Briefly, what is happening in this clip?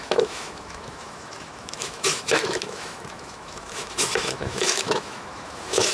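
Chef's knife slicing a raw carrot lengthwise on a wooden cutting board.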